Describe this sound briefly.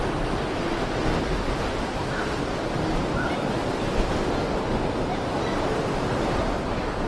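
Pacific surf breaking and washing up the sand in a steady rush, with a low wind rumble on the microphone.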